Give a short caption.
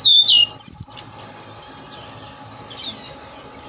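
A caged tledekan gunung singing short, high, sweet whistled phrases with pauses between them.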